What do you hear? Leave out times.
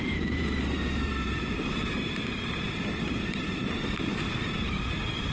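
Suzuki V-Strom 1000 ABS's V-twin engine running steadily while the motorcycle rides over a gravel forest track, with tyre and road noise and a few sharp ticks.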